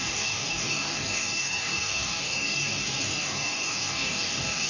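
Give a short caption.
DMU five-axis CNC milling machine's spindle running with a small end mill cutting a metal workpiece: a steady high whine over a dense cutting hiss.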